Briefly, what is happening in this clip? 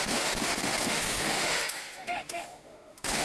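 Rapid, overlapping gunshots from several Pindad SS2 V4 5.56 mm assault rifles firing at once, each shot a sharp crack.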